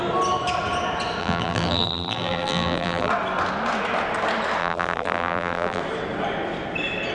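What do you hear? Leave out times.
Handball game play in an echoing sports hall: the ball bouncing and hitting the court again and again, with voices calling out over it.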